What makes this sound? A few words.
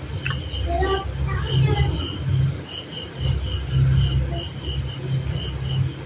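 cricket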